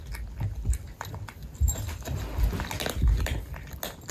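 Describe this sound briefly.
Kittens eating from bowls: a run of quick, irregular wet chewing and smacking clicks.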